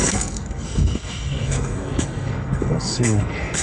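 Handling noise: a few light knocks and rustles as items are moved and set down, over a low steady hum.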